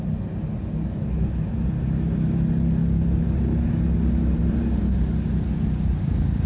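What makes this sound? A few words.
engine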